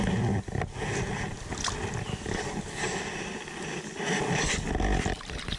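Low, uneven rumble with scattered knocks, typical of handling noise on a body-worn camera, mixed with light sloshing as hands go into shallow creek water to release a caught fish.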